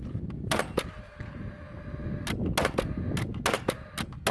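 Paslode XP cordless fuel-cell framing nailer firing nails into lumber: a rapid series of sharp combustion shots in quick clusters, each one the fuel charge slamming the piston down to drive a nail.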